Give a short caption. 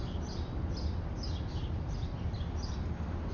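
Small birds chirping faintly in quick repeated clusters of short high notes, over a low steady background hum.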